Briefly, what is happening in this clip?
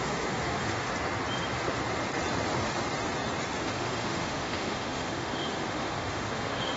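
Tropical night chorus.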